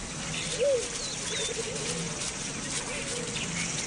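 Spotted hyenas calling near a carcass: a few rising-and-falling calls and runs of quick repeated notes, with small birds chirping high above.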